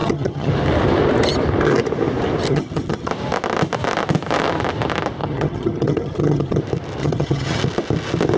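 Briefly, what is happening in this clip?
Aerial fireworks shells bursting in quick succession: a dense, irregular string of sharp bangs, many overlapping.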